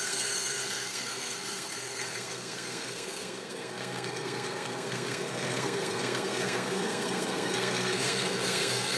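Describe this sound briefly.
Bandsaw running and cutting into a thick wooden block, the steady hum of the saw under the rasp of the blade in the wood, which swells and eases several times as cuts are made and backed out.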